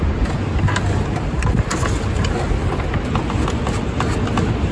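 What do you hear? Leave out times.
Hands working a plastic coolant expansion tank and its hose into place in a car's engine bay. Scattered sharp clicks and knocks of plastic and metal.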